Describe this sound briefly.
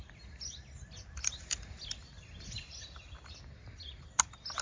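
Black rubber roof-channel trim strip on a 2017 Chrysler Pacifica being pressed and snapped back into its roof channel by hand. A quiet stretch.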